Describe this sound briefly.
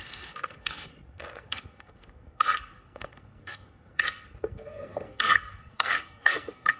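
A run of about ten short scraping and rasping strokes of kitchen work on chopped pork, irregularly spaced.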